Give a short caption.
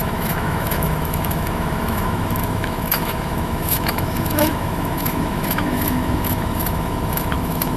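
Small kitchen knife cutting a red onion held in the hand: a run of light, irregular clicks and snips as the blade goes through the layers.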